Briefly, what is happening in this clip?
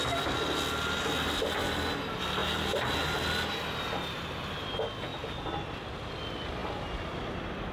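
Vintage Caterpillar diesel crawler tractor running steadily under load while towing a scraper.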